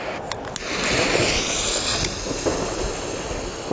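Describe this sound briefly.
Fuse of a small F2 shell tube (Albert Glamour Shots) hissing as it burns.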